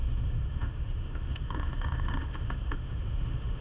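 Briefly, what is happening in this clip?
Car driving on a wet road, heard from inside the cabin: a steady low rumble of engine and tyres.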